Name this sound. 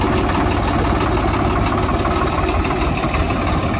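tractor engine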